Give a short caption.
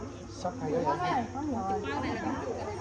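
Overlapping chatter of several children and adults talking and exclaiming at once, with high-pitched children's voices among them.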